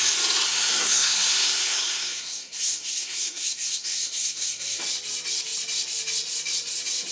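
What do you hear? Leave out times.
Angle grinder with a sanding disc sanding a wooden axe handle: a steady hiss with a high whine.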